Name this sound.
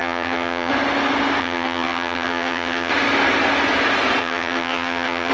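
truck engine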